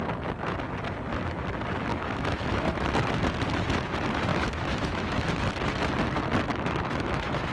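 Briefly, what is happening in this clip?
Wind buffeting the microphone over the engine and running noise of a Polaris Ranger XP 800 side-by-side on the move, with frequent small knocks and rattles.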